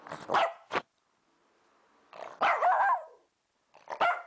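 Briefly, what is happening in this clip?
Lhasa Apso barking at close range.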